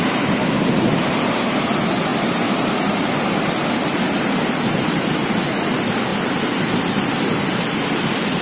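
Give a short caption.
Steady rush of water pouring from a dam outlet and over rapids in the river below, a constant even hiss without pauses.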